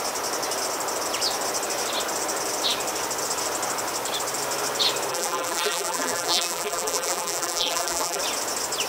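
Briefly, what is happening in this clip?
Summer insects shrilling in a steady high-pitched drone.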